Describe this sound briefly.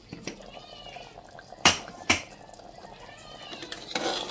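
A pet cat meowing, a few short high meows.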